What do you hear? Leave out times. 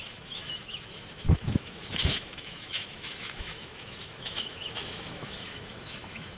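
Rustling and snapping in dry leaves and twigs as hunting dogs and a man move about in brush.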